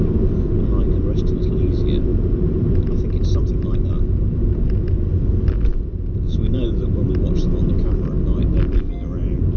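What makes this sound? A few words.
car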